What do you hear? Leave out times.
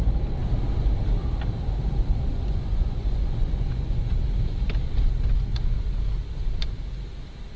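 A car driving at night, heard from inside the cabin: a steady low engine and road rumble with tyre hiss.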